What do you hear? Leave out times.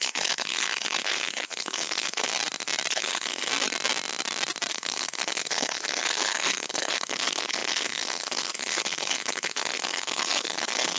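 Compact router running continuously as its bit cuts a deep mortise in a wooden chair part.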